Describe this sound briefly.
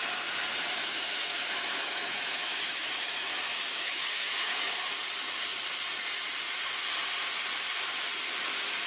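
Oxy-fuel cutting torch on a circle-cutter attachment, cutting a 3-inch hole through metal plate: a steady, loud hiss of the cutting jet.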